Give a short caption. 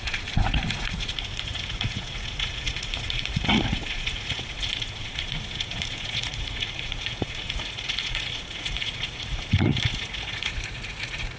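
Underwater ambience heard through the submerged camera: a steady crackling hiss broken by scattered knocks and sharp clicks.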